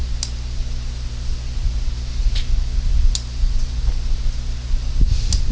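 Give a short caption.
Computer mouse clicking: a few single sharp clicks.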